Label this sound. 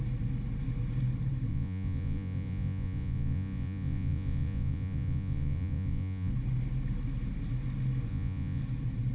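outboard motor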